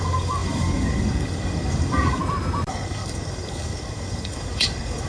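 A single sharp clink of metal serving tongs against a ceramic plate near the end, over faint bird chirps in the background.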